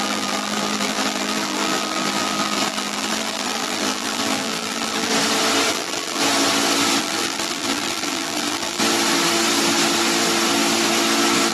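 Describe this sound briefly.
A 7.5 kW three-phase electric hammer mill with a 3 mm screen, running steadily while grinding woodchip, its blower pushing the milled material out through a flexible hose. It makes a loud, even rushing noise with a steady hum and whine whose pitch shifts slightly a few times.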